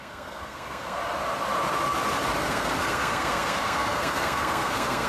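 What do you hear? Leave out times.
Keikyu commuter train passing through the station at speed without stopping.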